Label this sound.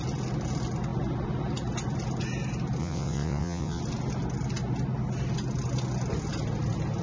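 boat engine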